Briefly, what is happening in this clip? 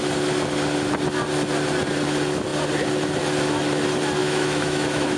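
90-horsepower outboard motor running steadily at towing speed, a constant hum of several engine tones over the rush of the boat's wake.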